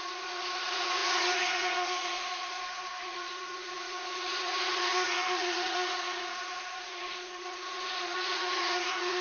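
Stiga Twinclip 950 cordless battery lawnmower running: a steady, even-pitched whine from the electric motor and blades, with a hiss of air. It grows louder and softer slowly a few times as it is pushed across the lawn picking up leaves.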